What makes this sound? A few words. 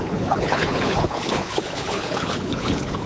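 surf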